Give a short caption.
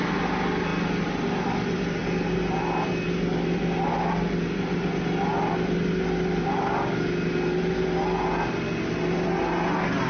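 Ducati Panigale V4 R superbike's V4 engine running steadily at idle.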